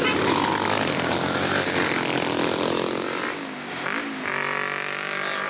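A bus passing close by on an uphill road, its engine and tyres loud and then fading over about three seconds. From about four seconds in, the steady engine drone of another bus approaching.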